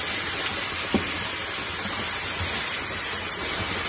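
Beef, zucchini, green pepper and mushrooms sizzling steadily in hot oil in a frying pan as a wooden spatula stirs them, with a single sharp knock about a second in.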